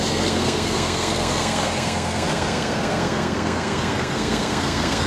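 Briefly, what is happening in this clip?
Vintage tractor engines running as the tractors drive past one after another. The engine note shifts each time a different tractor comes by.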